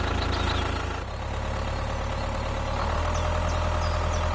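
Tractor engine idling steadily, a low even chug; the sound dips and shifts about half a second in.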